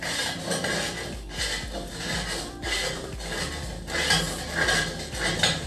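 Fingers mixing and scooping rice in a stainless-steel plate: a run of rubbing and scraping of the hand and rice against the metal.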